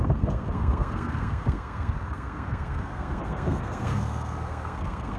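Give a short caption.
Road traffic passing close by.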